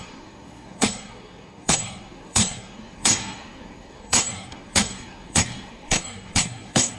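Hammer blows on a steel pipe used as a drift, driving a shaft seal down into a water pump housing: about a dozen sharp metallic strikes, each with a short ring, coming faster toward the end.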